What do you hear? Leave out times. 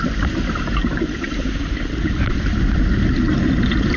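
Scuba diver breathing through a regulator, heard underwater: a hissing inhalation through the demand valve.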